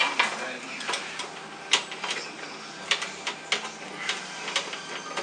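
Screwdriver working the graphics card's bracket screws in a steel PC case, so that the card can come out: small irregular metal clicks and ticks, a few a second.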